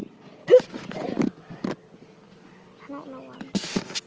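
Handling noise on a phone's microphone as it is moved about inside a car: a sharp knock a little under a second in, scraping and rustling, and a loud rustle near the end, with a brief snatch of voice.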